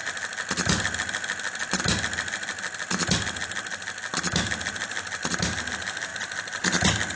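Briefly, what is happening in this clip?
Model Witte single-cylinder stationary engine running on the bench, its flywheels spinning.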